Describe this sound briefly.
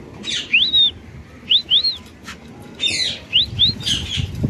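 Rose-ringed parakeets giving short chirping calls, each rising and falling, several in quick pairs, mixed with bursts of wing flapping as the birds fly in to the feeding bowl.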